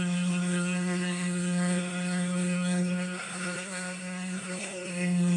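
Homemade 12-volt drill built on a DC 775 motor, running steadily with a loud, even motor whine that holds its pitch.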